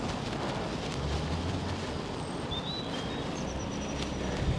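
Wind rushing over the microphone of a moving bicycle rider, a steady noise over a low road and traffic rumble.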